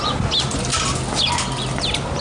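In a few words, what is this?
bird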